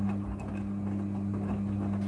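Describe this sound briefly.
Midea front-loading washing machine turning its drum for a wash tumble: a steady motor hum with clothes churning in the drum.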